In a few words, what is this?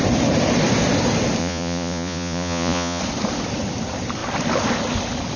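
ocean waves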